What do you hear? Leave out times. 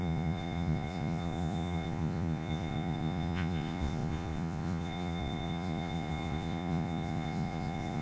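Electrosurgical (cautery) generator tone sounding in four stretches.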